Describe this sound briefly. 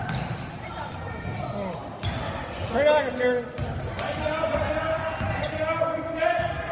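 Basketball game in an echoing gym: players' and spectators' voices calling out across the court, with a basketball bouncing on the hardwood floor.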